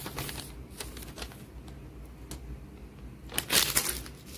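Sheet of paper rustling and crinkling as it is handled, in a run of rustles over the first second and a half and a louder burst about three and a half seconds in.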